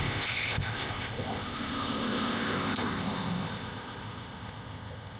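Vintage Nilfisk GA70 canister vacuum cleaner running with a hiss of suction, with a knock about half a second in. It is switched off with a sharp click a little past halfway, and its motor winds down, the hum falling in pitch and fading.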